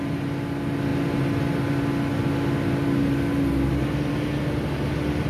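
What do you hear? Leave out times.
Cat 307C excavator's diesel engine and hydraulic pumps.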